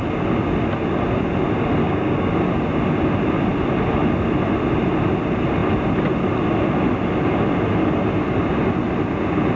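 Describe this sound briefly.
Steady low rumble inside the cabin of a Boeing 747 airliner taxiing, its engines running at low power.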